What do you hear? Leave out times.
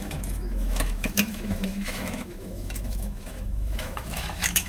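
Savannah monitor lizards crunching snails, shells and all, in their jaws.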